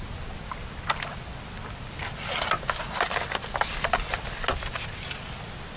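A handful of quiet, sharp clicks and short rustles, bunched in the middle, as a telescopic fishing pole is swung up and a small fish is lifted out of the water on the line.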